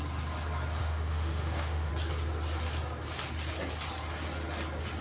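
Dry black mustard stalks and pods crackling and rustling as fingers rub and pick through them on a plastic tarp to free the seeds, with irregular faint crackles over a steady low rumble.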